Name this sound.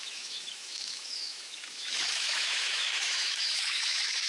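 ocean waves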